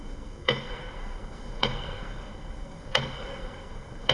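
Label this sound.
clicks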